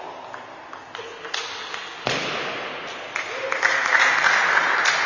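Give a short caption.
Table tennis ball clicking off bats and table during rallies.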